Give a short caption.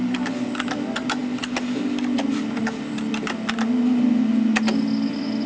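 Keystrokes on a computer keyboard as a dial-up login password is typed.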